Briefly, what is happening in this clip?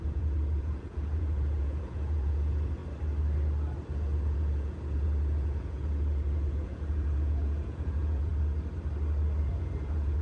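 Wind buffeting the microphone: a loud low rumble that pulses unevenly.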